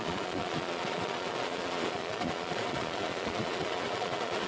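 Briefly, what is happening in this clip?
1995 Nissan pickup truck engine idling steadily, heard close up in the open engine bay.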